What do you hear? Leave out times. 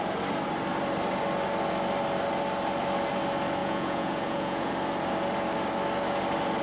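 John Deere X585 lawn tractor's engine running steadily at an even speed while the tractor drives, heard close up from the machine. No revving or change in pitch.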